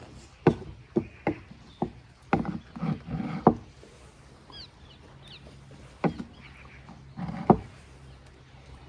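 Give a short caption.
Metal spoon clinking and scraping against a metal pot and a metal platter while sauce is scooped out and spread over flatbread.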